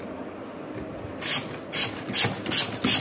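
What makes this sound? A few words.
air pump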